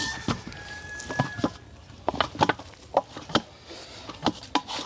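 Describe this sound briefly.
Irregular knocks and clatter, typical of pots and cooking utensils being handled.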